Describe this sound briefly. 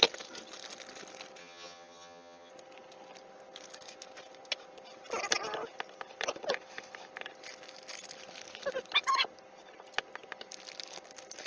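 Kitchen handling noises while cake batter is mixed.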